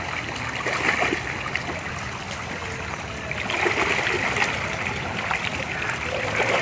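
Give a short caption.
A dense crowd of catfish thrashing in shallow water: a steady wet churning made up of many small splashes and gurgles.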